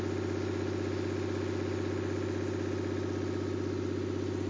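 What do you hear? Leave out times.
Perkins 6.372 six-cylinder diesel engine running on a test stand.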